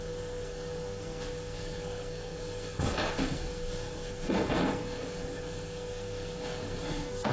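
A few short knocks and clunks over a steady hum, the loudest near the end.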